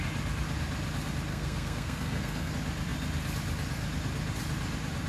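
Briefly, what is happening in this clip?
A steady low mechanical drone with a constant hum, like a motor running nearby. A few faint, short, high chirps come through now and then.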